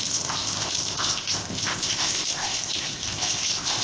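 Rain falling on a wet brick-paved rooftop: a steady patter with many separate drops and splashes ticking irregularly.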